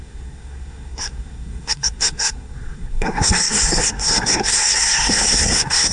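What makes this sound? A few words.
nestling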